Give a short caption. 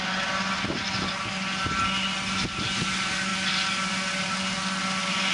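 A John Deere 7450 forage harvester chopping maize, its engine running at a steady drone with the rush of crop going through it. A John Deere 7930 tractor hauling the silage trailer runs alongside.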